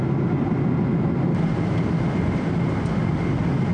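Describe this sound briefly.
Steady cabin noise inside a Boeing 777-300 airliner at cruise: an even rush of airflow with a constant low engine hum underneath.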